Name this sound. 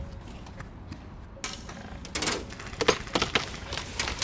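airsoft gun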